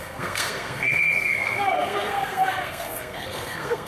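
Hockey referee's whistle blown once, a single steady blast of just under a second about a second in, over voices and chatter in the rink. A sharp knock comes just before it.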